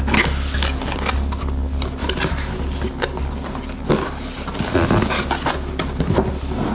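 Hands breaking the seal sticker on a cardboard power-supply box and handling the box: irregular scraping, rustling and small knocks of cardboard over a steady low hum.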